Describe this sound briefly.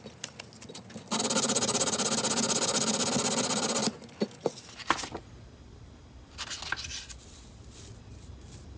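Abrasive paper rubbed by hand back and forth against the cast-iron side of a block plane, in three long stretches of steady scratchy rasping with short pauses between.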